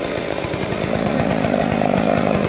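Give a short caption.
Small two-stroke chainsaw cutting through the limbs of a felled tree.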